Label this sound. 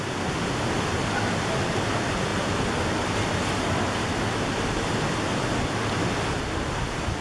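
wind and water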